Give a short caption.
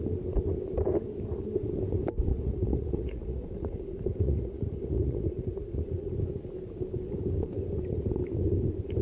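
Muffled underwater noise picked up by a phone's microphone submerged in a pond: a dull steady rumble with scattered clicks and knocks, likely from water movement and handling of the phone.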